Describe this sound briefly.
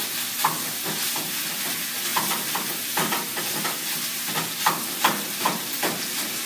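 Food sizzling in a frying pan while a Pampered Chef Mix 'N Chop is pushed down and twisted through it to break it into small pieces, giving a steady hiss with irregular knocks and scrapes of the tool against the pan.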